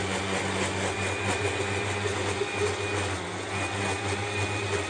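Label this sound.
blender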